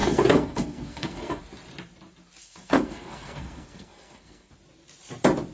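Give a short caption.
Hard objects knocking and scraping.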